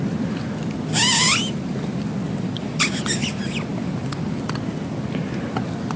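Pyrenean mastiff puppy giving one high-pitched, wavering yelp about a second in while being mouthed by its playmate, then a shorter, rougher burst of sound about three seconds in.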